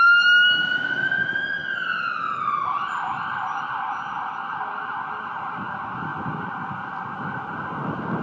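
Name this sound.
siren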